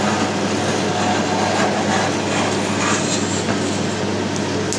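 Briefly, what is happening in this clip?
Wire cheese harp being drawn through soft curd in a stainless-steel pan.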